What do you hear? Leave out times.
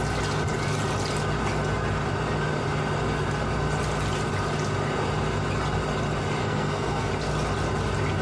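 Colon hydrotherapy machine running with water flowing steadily through it, a constant hum under the water noise.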